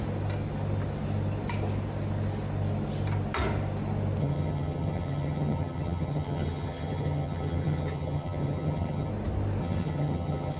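A kitchen knife knocking and clicking against a cutting board as salmon is cut. There are a few sharp clicks, the loudest about three and a half seconds in, over a steady low machine hum.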